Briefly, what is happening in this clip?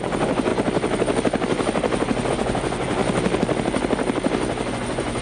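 Yuneec quadcopter's propellers and motors whirring steadily.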